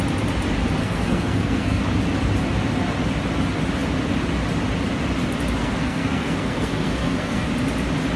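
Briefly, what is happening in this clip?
Steady low rumble of an Expo Line light rail train running along the track, heard from inside the passenger car.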